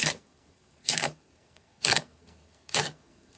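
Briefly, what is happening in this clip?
Hand-worked slime popping and clicking as trapped air is squeezed out.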